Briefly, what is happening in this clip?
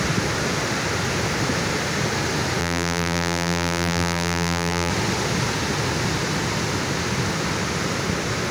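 Ocean surf breaking and washing up a beach, a steady wash of whitewater that never lets up.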